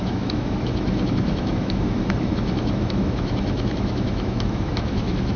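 Light, irregular clicks and ticks, several a second, over a steady low hum.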